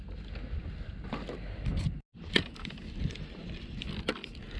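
Wind rumble on the microphone, with scattered light clicks and knocks from handling on shoreline rocks. The sound cuts out completely for a moment about two seconds in.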